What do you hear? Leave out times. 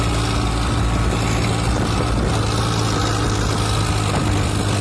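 Farmtrac 60 EPi tractor's three-cylinder diesel engine running steadily under load, pulling a fully loaded trolley.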